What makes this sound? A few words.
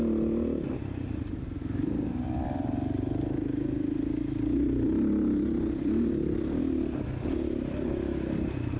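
dirt bike engine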